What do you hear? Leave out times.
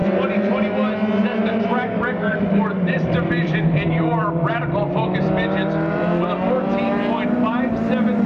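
Focus midget race cars with Ford Focus four-cylinder engines lapping a speedway under race speed. The engine note climbs and falls again and again as the cars circle the track, loudest as they pass close by.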